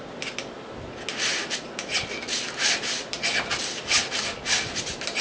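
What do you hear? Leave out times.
Hand metal file scraping across a steel stepper-motor shaft clamped in a vise, in short one-way push strokes, lifted on the return.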